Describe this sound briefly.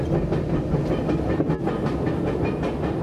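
A Disneyland Railroad steam locomotive running, heard from inside its cab as a steady rumble and clatter of engine and wheels.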